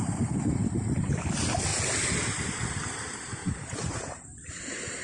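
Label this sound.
wind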